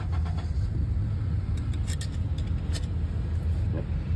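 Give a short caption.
Steady low rumble of a nearby vehicle engine idling, with scattered light metallic clicks and clinks as a pick tool works the lock nut and tabbed washer off a wheel hub.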